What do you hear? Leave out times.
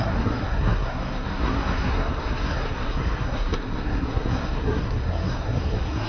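Steady city road traffic and wind rumble on the microphone of a moving bicycle.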